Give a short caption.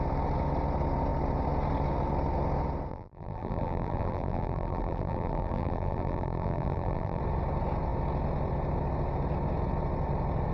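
Pressure washer cleaning block paving through a BE 16-inch Whirl-A-Way rotary surface cleaner.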